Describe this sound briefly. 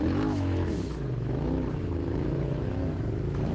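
Polaris RZR side-by-side engines revving up and down over and over as they crawl over rocky ledges.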